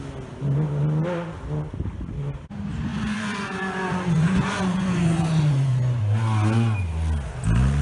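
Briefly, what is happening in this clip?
Rally car engines revving hard on dirt stage sections, one car after another. The engine note climbs and drops again and again with the gear changes.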